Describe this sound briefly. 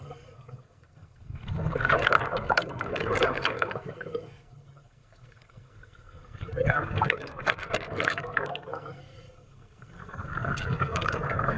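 Scuba diver breathing underwater.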